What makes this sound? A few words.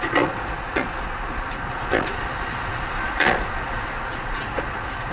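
handling knocks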